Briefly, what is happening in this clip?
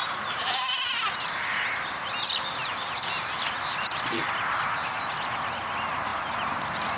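Cashmere goat kids bleating.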